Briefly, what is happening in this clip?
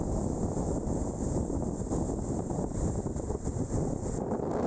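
Strong storm wind blowing across the microphone: a loud, steady rush of low noise with surf breaking on the shore beneath it.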